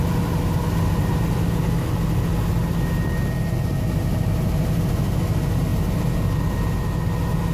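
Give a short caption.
Helicopter engine and rotor noise heard from inside the cabin in flight: a loud, steady drone with a heavy low hum and a few steady whining tones over it.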